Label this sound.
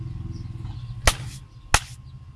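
clicks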